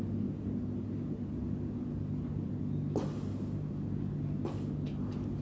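Steady low hum in a quiet pause, with a brief rustle-like burst of noise about three seconds in, a softer one a little later and a few faint clicks near the end.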